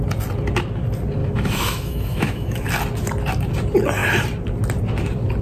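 Biting into and chewing a freeze-dried ice cream sandwich: a run of irregular, crisp crunches. It is crunchy, not soft like a frozen one.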